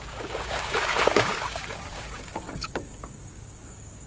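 A hooked bass splashing at the surface as it is reeled up to the boat, the splashing loudest about a second in. A few sharp taps follow near three seconds in as the fish is lifted out of the water.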